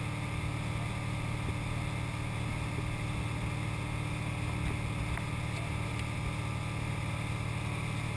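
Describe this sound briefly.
Tow boat's engine running steadily at towing speed over the rush of its churning wake.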